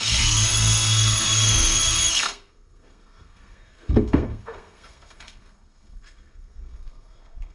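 A power drill runs at one steady speed for about two seconds, then stops. About a second and a half later comes a single knock, followed by a few light clicks and taps.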